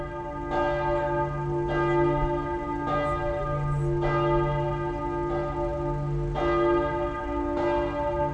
Dehrn, funeral, church bells
wed 06.08.2008, 14:45
funeral church bells in little village Dehrn